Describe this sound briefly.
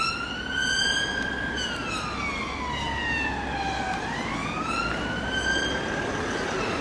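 Police car siren on a slow wail.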